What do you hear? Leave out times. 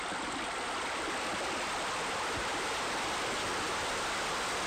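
Loud, steady rush of falling water, like a waterfall spilling into a pool.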